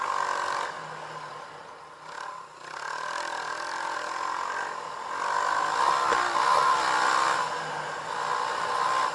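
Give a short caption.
Dirt bike engine on the move, the throttle opening and easing off again and again, with the bike's rattle over the rough sandy track.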